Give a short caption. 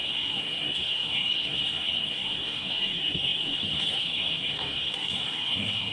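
A steady high-pitched whine.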